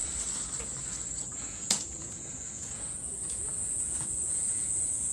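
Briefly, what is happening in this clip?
A chorus of insects giving a steady, high-pitched drone that shifts slightly in pitch a few times.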